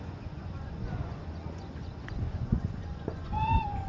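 Short, high-pitched horn blast from an approaching WAP-5 electric locomotive near the end, over steady station background rumble and low thumps.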